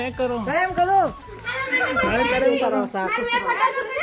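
Speech only: lively talking and calling, with children's voices overlapping from about halfway in.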